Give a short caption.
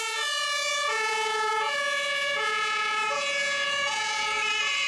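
Several German two-tone emergency-vehicle sirens (Martinshorn) sounding together, each stepping back and forth between a high and a low note, out of step with one another.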